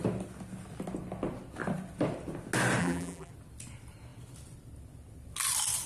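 Clear plastic food container being handled: small knocks and clicks on its pink lid, then a sharp snap about two and a half seconds in as the lid comes off. A short rustling hiss near the end as a hand reaches into the container.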